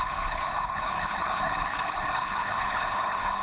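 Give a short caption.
Winged dirt-track modified's racing engine at full race speed, heard from inside the cockpit, its pitch rising and falling several times as the driver gets on and off the throttle.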